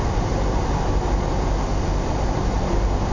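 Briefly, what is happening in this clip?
Cessna 172SP's four-cylinder Lycoming engine and propeller running steadily during the landing approach, heard inside the cabin with air rushing past.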